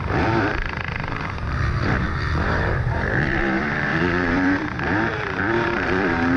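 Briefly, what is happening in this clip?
Yamaha YZ250F's four-stroke single-cylinder motocross engine at race speed, revving up and dropping off again and again as the rider works the throttle and gears around the track.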